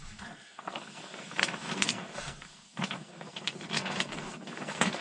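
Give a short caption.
Polyethylene vapor barrier sheet crinkling and crackling as it is pulled and pressed against the rafters, in irregular rustles and sharp snaps.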